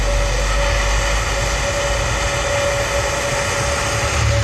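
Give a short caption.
Airbus A320neo airliner's jet engines running at low power as it taxis on the runway: a steady jet hum with one held tone.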